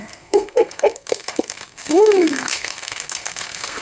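Crinkling and clicking from handling a metal Pokéball tin while trying to open it. Mixed in are a short run of laughter about half a second in and a drawn-out vocal 'ooh' near the middle.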